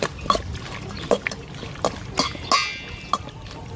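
A spoon stirring seasoned raw squid in a stainless steel bowl: irregular clinks of the spoon against the bowl, about seven, one near the end ringing briefly, between the soft sounds of the wet squid being turned.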